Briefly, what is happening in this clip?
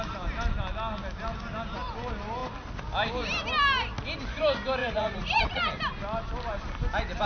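Children and adults shouting calls across a youth football pitch during play, voices rising and falling in pitch.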